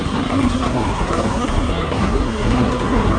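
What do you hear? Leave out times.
Electric mountain bike's tyres pushing through a deep stream crossing, a steady churning splash of water.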